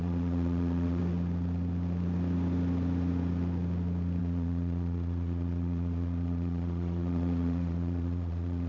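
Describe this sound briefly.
Seaplane's turboprop engine and propeller running steadily in flight, heard from inside the cabin: a constant low hum with a fainter hiss above it.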